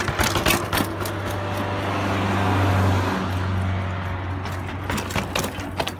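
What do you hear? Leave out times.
A vehicle on the road below passes.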